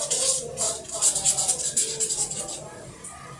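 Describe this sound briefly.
Felt-tip marker scratching across flip-chart paper in short, quick writing strokes, faint.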